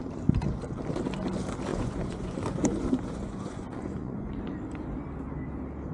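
Bicycle tyres rolling over rough dry grass with rattling and clicking from the bike, which turns into a smoother, steadier rolling sound as the bike moves onto the paved path about three and a half seconds in.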